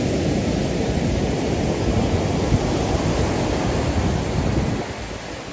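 Wind buffeting the microphone: a gusty low rumble that eases about four and a half seconds in.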